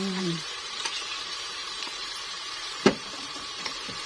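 Water spinach and liquid seasoning sizzling as they are stir-fried in a hot wok, with a single sharp knock about two and a half seconds in.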